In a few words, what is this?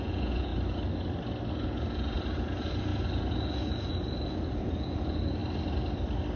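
cat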